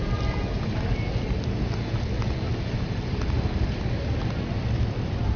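City street traffic heard from a moving bicycle: a steady low rumble with a few light clicks.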